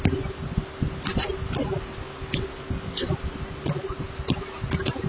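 A stylus tapping and clicking on a tablet as handwriting is written: about a dozen sharp, irregular clicks, over a faint steady hum.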